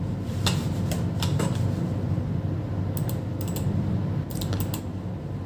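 Computer mouse buttons clicking: a series of sharp clicks, several in quick pairs, over a low steady hum.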